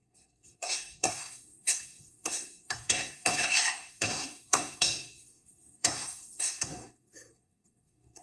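Metal spoon stirring a thick fava bean mash in a stainless steel frying pan, scraping and knocking against the pan in a run of about a dozen quick strokes that stop about a second before the end.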